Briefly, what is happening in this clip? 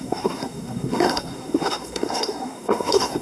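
Irregular footsteps on a stone path and steps.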